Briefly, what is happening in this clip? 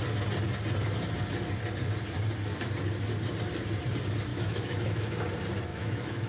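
Industrial fishing-net shredder running under load: a steady low motor hum, with the rotating cutter blades grinding through nylon fishing net fed into the hopper.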